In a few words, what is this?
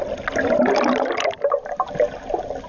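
underwater water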